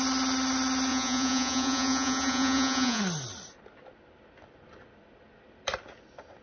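The small electric motor of a LifeLike HO-scale GP7 model locomotive runs at full power with a steady whine and clean power. About three seconds in it winds down, its pitch falling, and stops. A single sharp click follows a few seconds later.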